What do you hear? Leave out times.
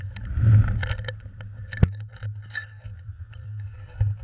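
Underwater sound picked up by a GoPro in its waterproof housing mounted on a cod jigger.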